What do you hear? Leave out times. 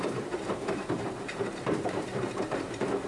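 BEKO WMY 71483 LMB2 front-loading washing machine in the wash phase of its Dark Textiles 40-degree program: the drum turns and wet laundry tumbles and sloshes in sudsy water, with irregular thuds and splashes.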